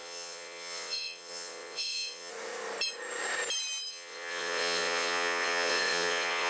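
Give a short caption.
Sped-up recording of a BNSF freight train: the locomotive horn, pitched very high by the speed-up, sounds four brief blasts (the third shortest, the last longest), the long-long-short-long grade-crossing signal.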